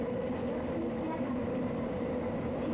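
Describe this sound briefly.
Running noise inside a Tokyo Metro 18000 series subway car travelling through a tunnel: a steady rumble of wheels on rail under a low, even hum that wavers slightly in pitch.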